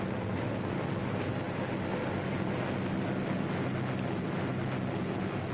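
B-26 Marauder bomber's engines droning steadily in flight, a low even hum under a rushing wind-like hiss.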